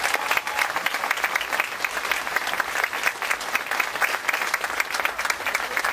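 Audience applauding, many hands clapping steadily at the close of a piece.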